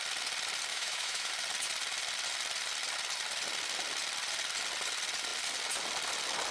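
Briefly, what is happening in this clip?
Small vintage stationary engine running steadily with a fast, even chugging, driving a water pump.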